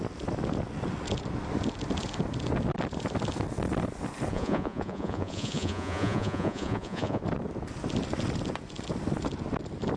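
Heavy wind rushing over the microphone at speed, over the rolling rumble of longboard wheels on asphalt.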